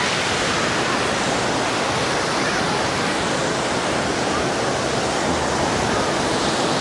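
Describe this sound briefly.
Small sea waves breaking and washing over a shallow sandy shore: a steady rush of surf.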